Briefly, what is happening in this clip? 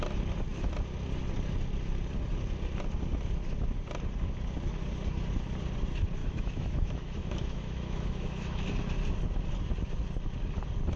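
A motor vehicle's engine running steadily at speed, with road and wind noise and scattered clicks.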